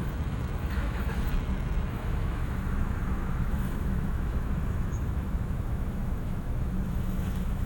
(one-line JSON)
{"title": "Montreal: Parc & Laurier (waiting for Bus #51) - Parc & Laurier (waiting for Bus #51)", "date": "2009-02-12 00:38:00", "description": "equipment used: Olympus LS-10 & OKM Binaurals\nWaiting for bus 51 to arrive at Parc & Laurier to take me home. Listen for the late-night aggressive drivers.", "latitude": "45.52", "longitude": "-73.60", "altitude": "83", "timezone": "America/Montreal"}